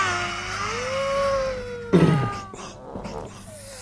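A woman's voice drawn out in a long, wavering, cat-like meow that slides up and down in pitch and fades out about halfway through. A short, loud burst of sound follows about two seconds in.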